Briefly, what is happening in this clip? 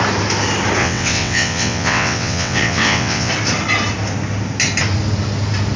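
Commercial kitchen clatter: metal pots, pans and utensils clanking again and again over the steady hum of the range's extractor hood.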